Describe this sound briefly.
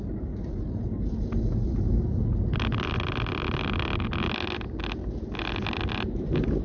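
Car engine and road noise heard from inside the cabin while driving: a steady low rumble.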